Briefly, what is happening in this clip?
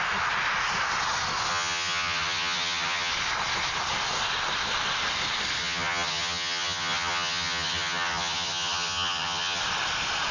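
Steam locomotive Bahamas, an LMS Jubilee-class 4-6-0, hissing steam steadily and loudly.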